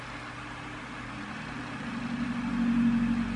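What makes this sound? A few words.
vehicle engine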